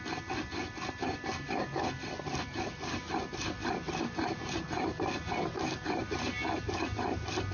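Stone mano scraped back and forth over a stone metate, grinding annatto (achiote) seeds: a rapid, even run of gritty rubbing strokes.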